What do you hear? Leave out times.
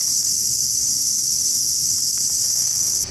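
Insects droning.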